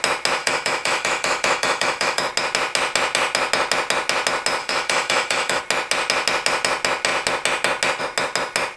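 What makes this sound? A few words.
hammer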